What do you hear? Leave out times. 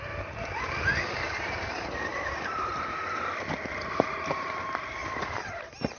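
Redcat Gen 8 RC crawler's electric motor and gearbox whining under load as it drives over loose gravel, with stones crunching and clicking under the tyres.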